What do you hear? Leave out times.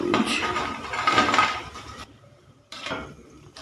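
Wire spider strainer scraping and clinking against an aluminium pot as fries are scooped out of hot frying oil, with the oil sizzling around them.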